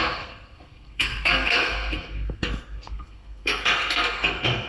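Metal parts of a manual hospital bed frame clinking and rattling as the end frame is fitted and fastened to it by hand, in three short bouts of clatter.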